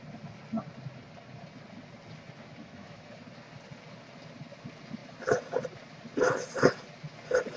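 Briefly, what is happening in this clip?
A person slurping stir-fried ramen noodles off chopsticks.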